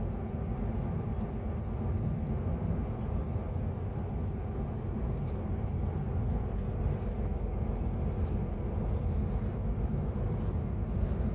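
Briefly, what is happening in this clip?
Solaris Urbino 12 III city bus driving along, heard from inside near the front: a steady engine and drivetrain hum with several held tones over low road rumble, and a few faint rattles.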